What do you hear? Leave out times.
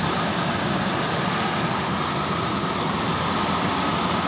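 Self-propelled maize (corn) harvester running as it cuts standing maize: a loud, steady machine drone with a constant high whine.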